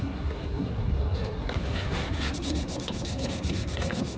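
Hand sanding of primer and guide coat on a Porsche 911's steel body panel: sandpaper rubbing over the paint in repeated strokes.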